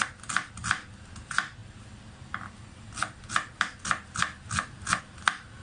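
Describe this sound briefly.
Kitchen knife chopping an onion on a wooden cutting board.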